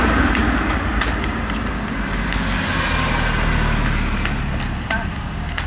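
Street traffic noise, a steady low rumble from road vehicles, with a few light, irregular footsteps on the pavement.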